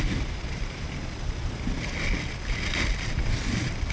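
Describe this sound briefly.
Wind buffeting the microphone, with clothing rustle and the handling of a spinning rod and reel.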